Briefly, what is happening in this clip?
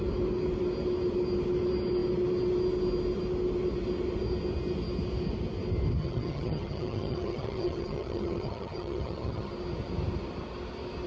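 Boeing 747 freighter's jet engines at taxi power.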